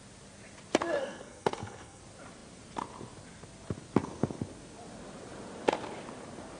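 Tennis rally on a grass court: racket strikes and ball bounces come as about nine sharp pops, unevenly spaced, starting about half a second in.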